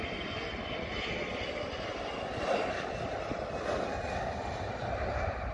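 Jet engines of a narrow-body twin-engine airliner at takeoff power on its takeoff roll: a steady noise with a high whine sliding slowly down in pitch. A deeper rumble swells near the end.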